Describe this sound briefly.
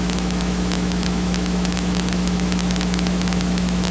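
Steady static hiss with a constant low hum, unchanging throughout: the noise of a silent home movie's transfer, with no sound of its own.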